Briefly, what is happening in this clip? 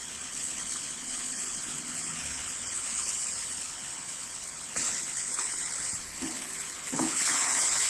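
Raw chicken pieces sizzling in hot oil and onion-tomato masala in a stainless steel pot.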